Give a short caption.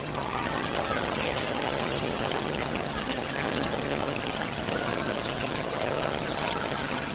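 Fountain water splashing steadily into its basin, under the chatter of people in a busy square.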